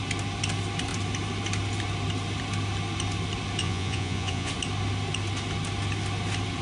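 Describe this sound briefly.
Front-loading washing machine running.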